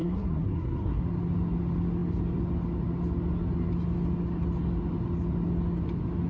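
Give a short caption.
Cabin noise of a Boeing 737-900ER taxiing: its CFM56-7B engines running at taxi power under a steady rumble.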